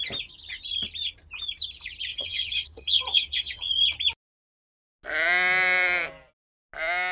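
Baby chicks peeping rapidly in a dense high-pitched chorus, which stops suddenly about four seconds in. After a short pause come three separate sheep bleats.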